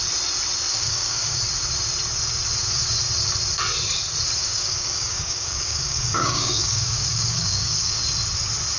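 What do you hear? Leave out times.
Breaded pork pieces frying in oil, a steady sizzle throughout.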